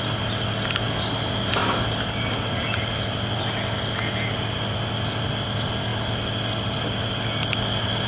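Forest insect chorus: a steady high buzzing tone, with a higher buzz that cuts out and returns about once a second, over a low steady hum.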